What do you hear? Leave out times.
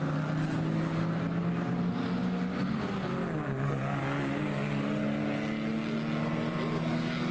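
A pack of banger racing cars running hard around the oval, several engines at once, their notes rising and falling as they rev and pass.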